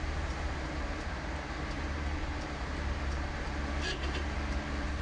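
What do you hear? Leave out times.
Dump truck's diesel engine running steadily while driving, heard from inside the cab: a loud, low, even drone that holds one pitch throughout.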